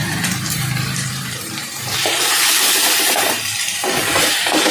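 Raw crab pieces sizzling in hot oil and onion-tomato masala in an earthenware clay pot as they are stirred with a spatula. The sizzle swells about two seconds in, with a few light knocks of the shells and spatula against the pot.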